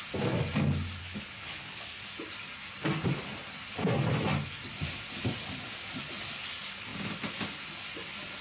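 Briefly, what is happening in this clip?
Irregular knocks and clatter of kitchen utensils and cookware on a countertop, a dozen or so spread unevenly, over a steady faint sizzle from a pot of peppers cooking on the stove.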